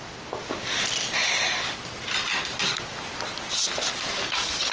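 A rustle about half a second in, then light, irregular clicks and scratches of a corgi's claws on a hardwood floor as it moves about with a plush toy.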